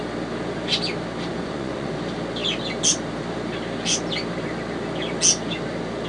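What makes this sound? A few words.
bird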